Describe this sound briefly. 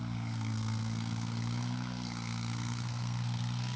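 Small rice combine harvester's engine running close by, its pitch rising and falling as it labours through a boggy rice paddy.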